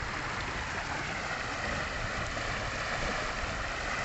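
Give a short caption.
Fast floodwater of a swollen river rushing and churning in boils and eddies: a steady, even rush.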